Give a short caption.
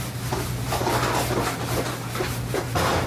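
Handling noises on a grooming table: light rubbing and scattered small knocks and clicks.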